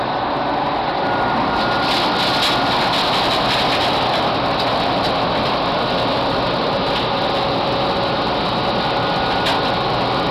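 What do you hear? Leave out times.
Asphalt milling machine at work: a loud, steady mechanical din from its engine and machinery.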